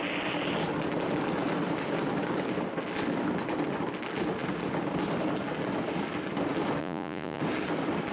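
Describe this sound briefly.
Many aerial fireworks going off at once: a dense, unbroken barrage of bangs and crackling over a steady rumble.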